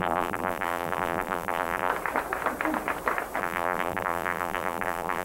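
Applause: many hands clapping in a fast, uneven patter that starts strong and thins out, fading away near the end.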